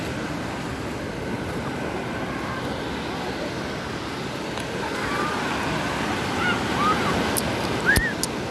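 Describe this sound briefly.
Steady rushing wash of ocean surf on a sandy beach.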